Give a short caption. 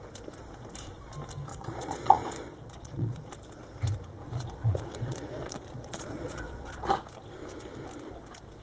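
Three-and-a-half-week-old Shih Tzu puppies licking and grooming each other: soft, quick licking and smacking clicks, with a few brief louder sounds.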